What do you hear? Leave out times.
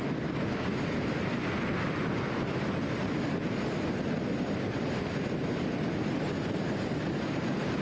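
Steady road noise of a car cruising at highway speed: tyres rolling on the pavement with a low rumble.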